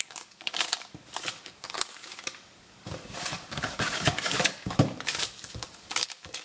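Plastic food packaging and a foil sachet crinkling in irregular bursts as they are handled, with a short lull about two seconds in and the busiest crinkling in the second half.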